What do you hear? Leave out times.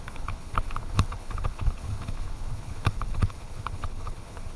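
Fat-tyre mountain bike riding over a leaf-strewn dirt trail: a steady low rumble with frequent irregular clicks and rattles as the bike jolts over the ground.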